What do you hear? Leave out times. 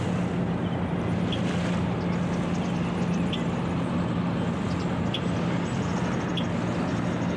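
Outdoor ambience of wind and water noise over a steady low engine hum.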